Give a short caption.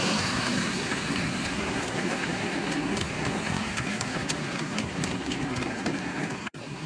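Model train running on a layout: the electric motor of a Lima Class 31 model diesel locomotive hums while its wheels click over the rail joints.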